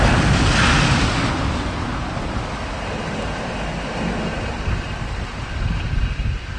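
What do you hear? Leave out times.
Sea surf breaking and washing over the rocks of a breakwater, with wind blowing on the microphone.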